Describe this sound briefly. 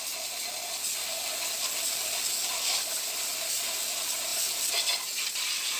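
A jet of water from a hose spraying the dusty exhaust-fan grille, fan blade and wet floor: a steady hissing spatter.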